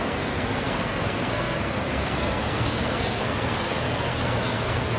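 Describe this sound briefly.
Steady rush of a river in flood pouring over and below a hydro dam, heard as an unbroken wash of water noise. Faint high chirps come and go above it.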